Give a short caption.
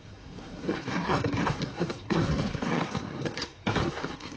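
Hands squeezing and kneading a rubber balloon filled with slime and beads: irregular squishing, crackling and rubbery rubbing.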